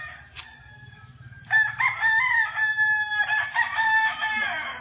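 Rooster crowing: one long crow that starts about one and a half seconds in and runs for about three seconds.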